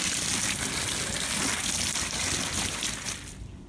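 Water spraying from a garden hose onto plant leaves and a wooden fence, a steady rushing spray that stops about three seconds in.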